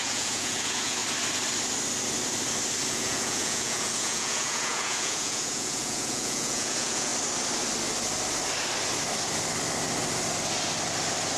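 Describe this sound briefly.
Densin high-pressure washer running: a loud, steady hiss of the water jet striking steel grating, with the unit's electric motor and pump humming steadily.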